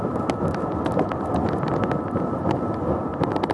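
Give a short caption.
Steady road rumble inside a moving car's cabin, with many sharp clicks and crackles over it.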